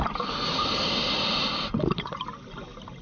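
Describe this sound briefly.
Scuba diver breathing underwater through an open-circuit regulator.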